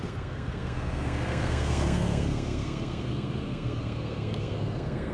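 A motor vehicle passing close by on the street, its engine and tyre noise swelling about one and a half seconds in and its pitch dropping as it goes past, over steady traffic noise.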